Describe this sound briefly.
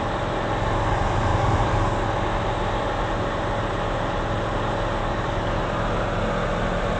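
Steady drone of a single-engine light aircraft's engine and propeller, heard inside the cockpit in flight.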